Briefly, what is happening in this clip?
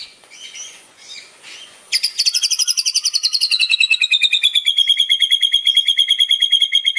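White-rumped shama singing vigorously in long, rapid trilled phrases.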